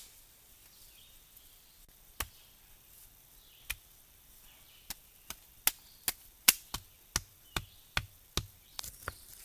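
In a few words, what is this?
hand tool work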